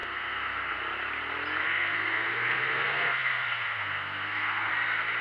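A faint distant engine that rises in pitch for a couple of seconds, breaks off, then runs at a steady pitch, over a steady hiss.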